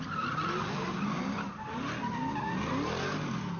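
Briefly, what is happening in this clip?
Car engine revving hard up and down, over and over, while its tyres skid and squeal in a burnout.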